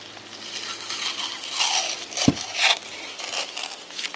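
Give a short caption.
A cloth rag rubbing and wiping over a wooden cleaver handle, with crinkling and scuffing as the rag is folded and handled.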